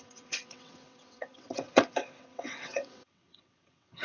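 Painter's tape being handled and torn: a few soft crinkles and short tearing sounds over a faint steady hum, which stops about three seconds in. A louder rubbing sound starts right at the end.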